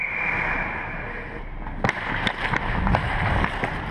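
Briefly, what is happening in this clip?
Ice hockey play heard from a helmet-mounted camera: skate blades scraping and carving on the ice, sticks and puck clacking, and indistinct players' voices, with wind and rustle on the microphone.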